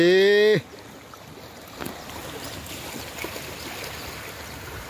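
A loud shout rising in pitch, about a second long, cut off abruptly at the start. After it there is only a faint, even hiss of wind and water at the shoreline.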